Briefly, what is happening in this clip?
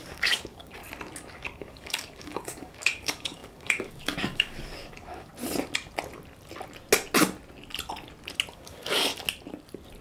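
Eating a chicken curry meal.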